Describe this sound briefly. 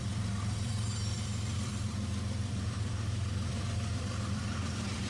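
Two BNSF freight trains rolling past each other, an empty coal train of hopper cars and a double-stack intermodal train: a loud, steady low rumble of rolling cars with a steady diesel engine hum.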